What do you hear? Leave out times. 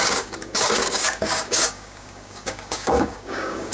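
A cardboard box being unpacked by hand: flaps and paper rustling and a styrofoam insert scraping as it is lifted out, with a couple of sharp knocks.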